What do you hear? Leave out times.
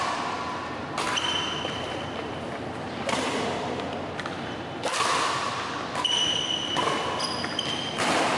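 Badminton rally.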